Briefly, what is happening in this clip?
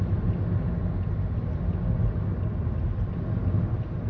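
Steady low rumble of road and engine noise inside a car's cabin while driving on a freeway.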